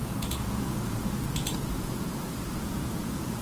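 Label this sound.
computer mouse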